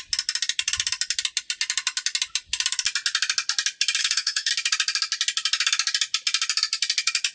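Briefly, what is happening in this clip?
Hand-cranked winch on a homemade mini forklift ratcheting, its pawl clicking rapidly as the crank is turned to raise a concrete beam on the forks.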